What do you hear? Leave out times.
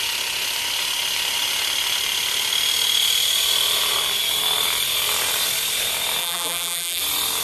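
Air Hogs Twin Thunder toy tandem-rotor RC helicopter, its small electric motors and twin rotors whirring with a steady high whine.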